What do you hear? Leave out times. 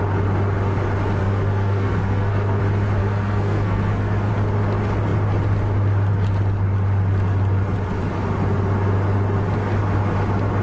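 Car engine and road noise at highway speed, heard inside the cabin.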